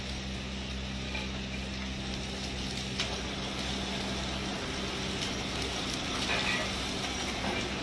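Steady low mechanical hum of heavy machinery in a sugar factory's cane-unloading yard, with a single sharp click about three seconds in.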